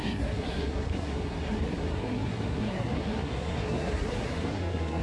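Steady low rumble of outdoor background noise with no distinct events, and faint distant voices.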